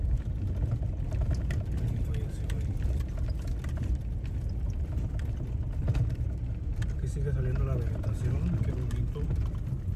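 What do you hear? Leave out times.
Car driving slowly over a rough, rocky dirt road, heard from inside the cabin: a steady low rumble from the tyres and engine, with frequent knocks and rattles as stones hit the tyres and the body shakes.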